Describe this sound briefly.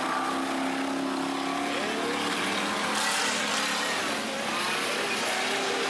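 IMCA Hobby Stock race cars' V8 engines running hard on a dirt oval, their pitch swinging up and down as the cars come off and back onto the throttle through the turns.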